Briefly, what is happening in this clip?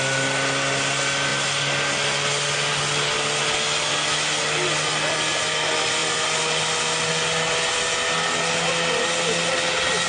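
Engine of a homemade single-seat helicopter running steadily with its rotor turning, its pitch creeping slowly upward as it spins up.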